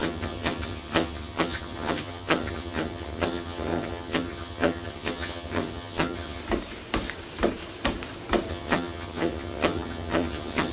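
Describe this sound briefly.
Sneakered feet landing on a wooden deck during straddle jumps.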